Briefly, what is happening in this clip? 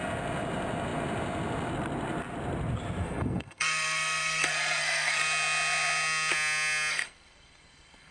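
A radio-controlled model boat's motor running over the water, a whining hum with wash noise.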